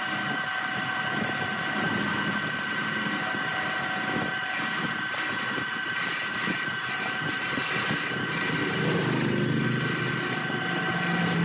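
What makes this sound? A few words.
wood lathe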